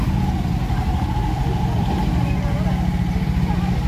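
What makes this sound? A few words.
crowd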